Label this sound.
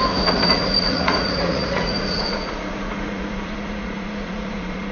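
diesel engine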